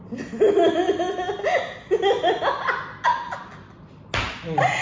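A woman laughing loudly in several bursts, with a short sharp noise about four seconds in.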